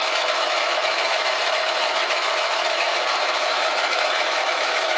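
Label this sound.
metal lathe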